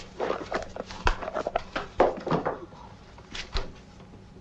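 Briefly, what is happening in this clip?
A woman being roughly manhandled in a struggle.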